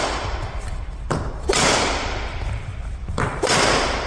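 Badminton racket striking a shuttlecock three times with light, wrist-only backhand overhead hits, about two seconds apart. Each crisp strike echoes around a large sports hall.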